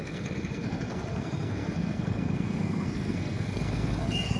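Motorcycle engine running as it rides through city street traffic, a steady rumble that grows slightly louder. A short horn beep sounds near the end.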